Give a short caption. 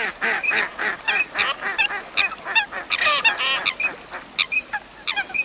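A flock of common coots with teal and pintail ducks calling, with many short calls overlapping in a continuous chorus.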